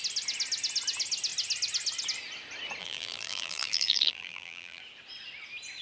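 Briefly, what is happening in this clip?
Outdoor birdsong chorus of many small birds calling high and overlapping.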